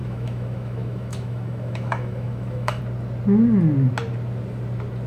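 A metal fork clicking against a dish of cooked mushrooms several times as food is picked up. About halfway through comes a short hummed 'mm' that falls in pitch. A steady low hum runs underneath.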